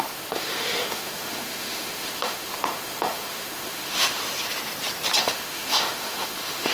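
Small plastic clicks and light handling noises from a Miller LPR100 half-mask respirator as a filter is worked onto it by hand: a few sharp ticks scattered through, three of them close together around the middle, with soft rustling between.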